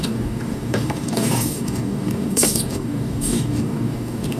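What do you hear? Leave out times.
Nickelodeon slime with black beads being squished and pressed into its jar: faint sticky crackles and small clicks.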